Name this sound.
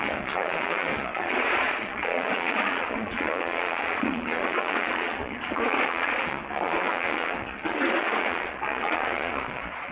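wading footsteps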